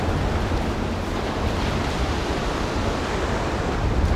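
Surf breaking and washing up the sand in a steady rush.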